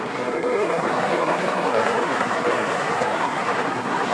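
Jet airliner engines running as the aircraft taxis past, a steady roar with a faint whine that rises slightly and dies away about one and a half seconds in.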